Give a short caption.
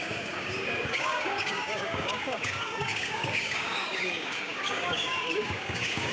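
Basketball being dribbled on a hardwood gym court during live play. Background chatter from players and spectators runs throughout.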